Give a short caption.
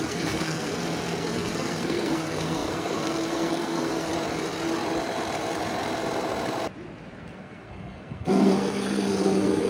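Electric immersion hand blender running in a pot of thick cooked lentils, pureeing them.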